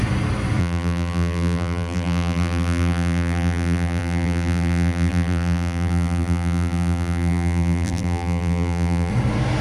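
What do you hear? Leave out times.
Goodman gas furnace running a heat cycle.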